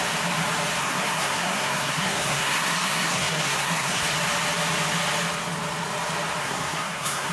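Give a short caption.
RFC 4-4-1 5-litre bottle water filling machine running, with sharp mechanical clicks now and then.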